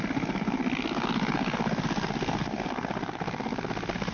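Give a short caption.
Helicopter lifting off, its rotor and engine noise loud and rushing.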